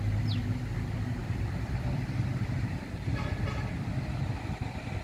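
Steady low rumble, with a short high chirp falling in pitch about half a second in.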